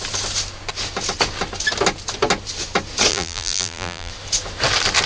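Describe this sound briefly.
Dry grain feed being poured from a scoop into a metal bucket and stirred by hand: a run of short ticks and scrapes.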